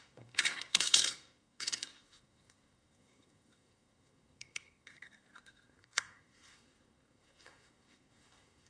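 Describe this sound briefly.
Handling sounds of a small clip-on lens filter being taken off and fitted to a DJI Osmo Pocket's lens, and filters being moved in a metal tin.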